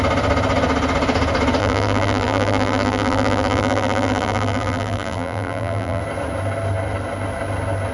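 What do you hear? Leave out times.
Centec 2B horizontal milling machine with a disc cutter on its arbor, running steadily while taking an eighth-of-an-inch-deep cut through aluminium in one pass: a loud mechanical hum with several steady whining tones.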